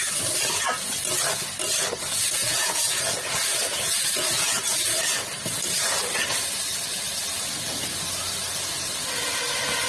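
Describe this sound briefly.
Chicken pieces sizzling in hot oil in a metal karai, stirred and scraped with a metal spoon that clicks against the pan now and then.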